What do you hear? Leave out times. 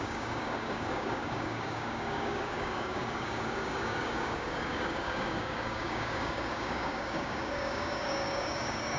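Osaka Metro 25 series subway train running in a tunnel, heard from inside the car.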